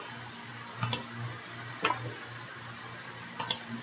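Three faint computer mouse clicks, about a second or so apart, over near silence. Each click is a short, sharp tick.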